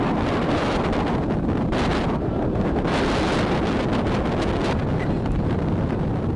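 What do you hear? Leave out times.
Wind buffeting the camera's microphone: a loud, steady low rumble with gustier stretches throughout, with faint voices underneath.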